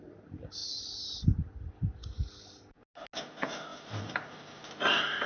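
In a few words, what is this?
breathing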